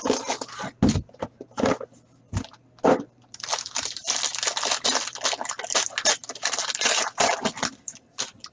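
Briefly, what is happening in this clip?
A foil hockey card pack wrapper being torn open and crumpled by hand.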